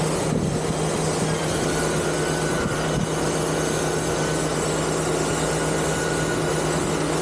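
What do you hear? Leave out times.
Portable sawmill machinery running steadily: a constant engine drone with an even rushing noise over it.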